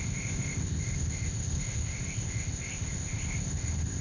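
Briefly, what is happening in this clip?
Dusk ambience: a steady high-pitched chorus of insects.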